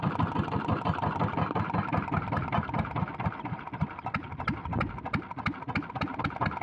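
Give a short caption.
Small diesel engine driving a tube well drilling rig, running steadily with a fast regular firing beat.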